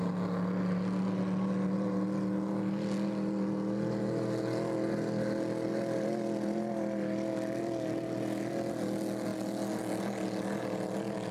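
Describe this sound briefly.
Vintage hydroplane race boat's big-block engine with open exhaust running hard at racing speed.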